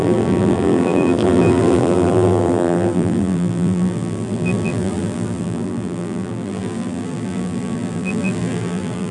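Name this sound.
motor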